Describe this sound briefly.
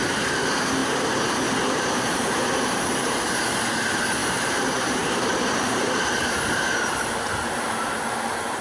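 Joban Line trains passing close below.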